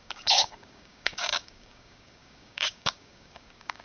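Clear plastic phone case being fitted onto an iPhone 13 Pro Max: a few brief scrapes and sharp plastic clicks as the phone is pressed into the case.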